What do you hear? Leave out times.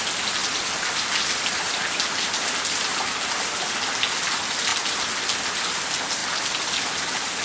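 Steady, dense rainfall: an even hiss made up of countless small drop hits, with no thunder.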